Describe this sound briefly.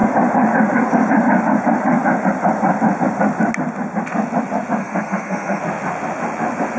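Steam locomotive working a train.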